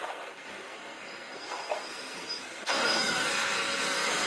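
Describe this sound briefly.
SHELANDY 3.2 HP pet force dryer running: a rush of high-speed air with a steady high whine.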